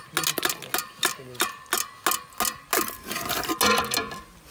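Sharp metallic clinks, about three a second, from a steel tumbler and the ice frozen inside it as the ice is knocked loose over an aluminium pot. A frozen block of ice drops with a splash into the watermelon juice about four seconds in.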